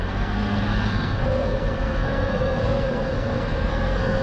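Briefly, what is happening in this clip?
Polaris Sportsman ATV riding along a gravel forest track: a steady engine drone over tyre and gravel noise.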